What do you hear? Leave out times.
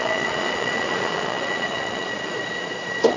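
Long Island Rail Road M7 electric train pulling into the station and slowing: a steady high whine over the rumble of the cars.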